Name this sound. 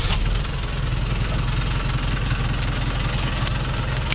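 truck engine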